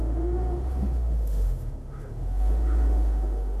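A 2008 Honda Civic Si's four-cylinder engine, breathing through a catless header and Invidia Q300 cat-back exhaust, running at low revs inside the cabin as the car pulls along on a new Exedy Stage 1 clutch and light flywheel. The low drone dips briefly about two seconds in, then picks up again.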